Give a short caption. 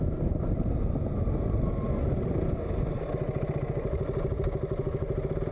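KTM RC 200's single-cylinder four-stroke engine running as the bike is ridden, under heavy wind and road noise.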